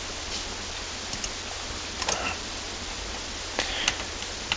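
Computer mouse clicking a few times at uneven intervals over a steady low hum.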